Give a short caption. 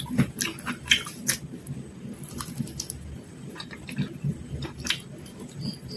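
Close-miked chewing and biting of fried quail, heard as a run of irregular sharp clicks.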